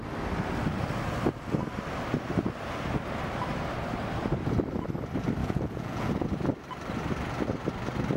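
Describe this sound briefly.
Road traffic: vehicles driving past on a busy road, with wind buffeting the microphone.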